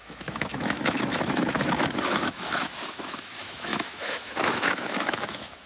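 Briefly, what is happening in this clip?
Jeep Wrangler with a homemade snow plow driving and pushing snow, the blade scraping along the driveway, in several bursts with short lulls between them.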